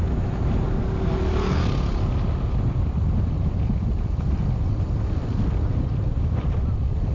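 Steady low wind rumble buffeting the microphone of a camera riding down a rough road, mixed with the noise of the moving ride.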